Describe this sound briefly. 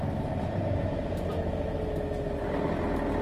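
Mercedes-Benz Citaro G articulated bus's Daimler OM 457 hLA diesel engine running under load as the bus drives.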